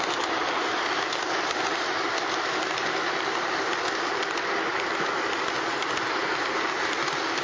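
Model train cars rolling steadily past on the layout track: a continuous rolling hiss with quick light clicks from the wheels on the rails.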